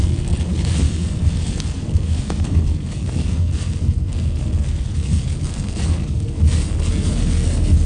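Typhoon wind and rain buffeting a moving car, heard from inside the cabin: a loud, uneven low rumble with a hiss of rain and wet road over it, turning steadier near the end.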